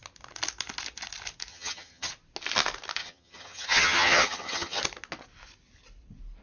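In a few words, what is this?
booster pack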